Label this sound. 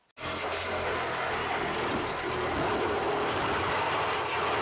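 reciprocating saw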